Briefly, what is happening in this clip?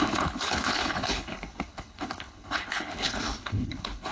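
Close-miked biting and chewing of a fish sandwich in a bread roll.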